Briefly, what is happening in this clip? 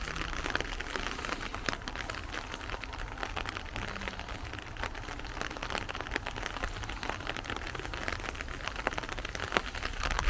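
Light rain pattering: a steady soft hiss dotted with many small ticks.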